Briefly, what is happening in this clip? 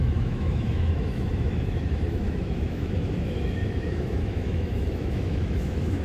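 Florida East Coast Railway double-stack intermodal freight train rolling by: steel wheels on the rails make a steady rumble and clickety-clack as loaded container cars pass.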